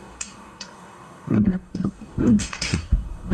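Metal tools and parts being handled: after a quiet stretch with one small click, a series of short metallic clinks and knocks starts about a second in, ending in one sharp hit.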